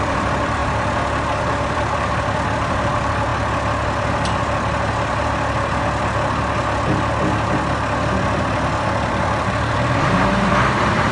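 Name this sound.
straddle carrier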